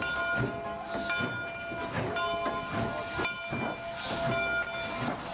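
Steam locomotive running, with a regular chuff a little faster than one a second over a steady hiss of steam. A steady high ringing tone runs underneath.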